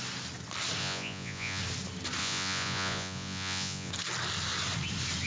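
Dry, crumbly sand-cement mix being crushed by hand and dropped back onto a heap: a continuous gritty crumbling hiss of falling grains, with two louder crunches, one about half a second in and one about four seconds in.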